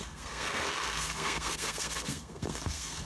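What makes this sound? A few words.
floral foam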